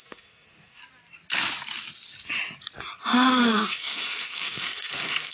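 Dry branches and brush being chopped and broken: repeated sharp cracks and snaps of wood, the loudest about a second in. A short vocal call rises and falls about three seconds in, over a steady high insect buzz.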